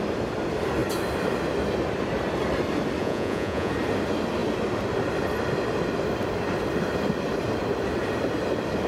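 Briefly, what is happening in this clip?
Covered hopper wagons of a long freight train rolling past: a steady rumble and clatter of steel wheels on the rails.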